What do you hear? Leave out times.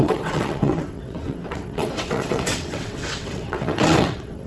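Plastic clips on a Club Car Tempo golf cart's front cowl snapping into place as the panel is pressed on by hand: a few light knocks.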